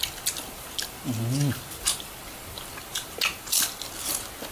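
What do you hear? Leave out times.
Close-up eating sounds of chicken adobo eaten by hand: biting and chewing chicken, with many sharp mouth clicks and smacks.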